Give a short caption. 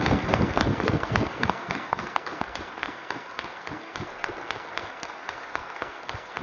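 A large audience applauding.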